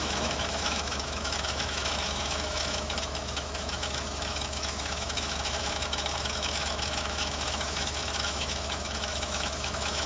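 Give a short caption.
Conveyor truck's engine running steadily while its belt conveyor carries landscape rock, with a constant rattling rush of rock along the belt.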